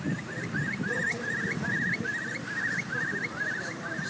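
A bird calling in a long, even series of short rising notes, about three a second, with a low rumble underneath.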